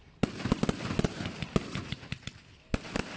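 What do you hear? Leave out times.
Fireworks display.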